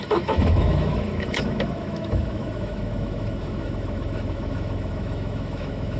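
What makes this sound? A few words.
car engine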